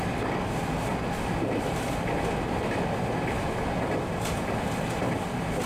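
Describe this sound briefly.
JR 223 series electric train running at speed, heard from inside the car: steady rumble of wheels on rail, with scattered sharp clicks as the wheels pass over rail joints.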